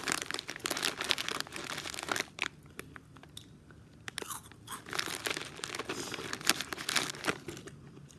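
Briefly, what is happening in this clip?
Close-up biting and chewing of a crunchy pickle.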